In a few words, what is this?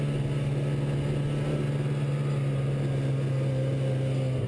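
snowmobile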